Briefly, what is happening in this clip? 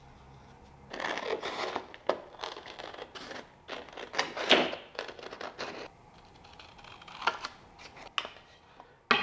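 Pencil scratching on paper in strokes while an outline is traced and drawn, with paper and the blade shifted on the bench.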